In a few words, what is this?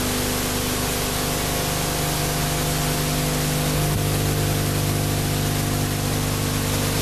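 electrical hum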